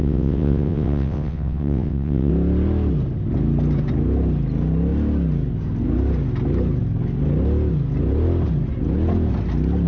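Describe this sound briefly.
Side-by-side UTV engine working at low speed over rocks, its pitch rising and falling in quick swells as the throttle is worked on and off.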